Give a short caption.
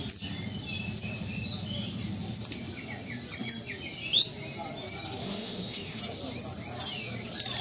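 Kolibri ninja (Van Hasselt's sunbird) singing persistently.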